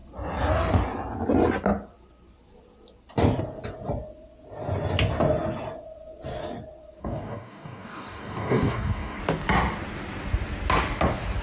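Round aluminium cake tins being picked up and set on an oven's wire rack: irregular scrapes, knocks and clatters of metal, then several sharp clinks near the end over a steady hiss.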